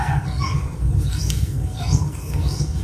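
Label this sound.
bird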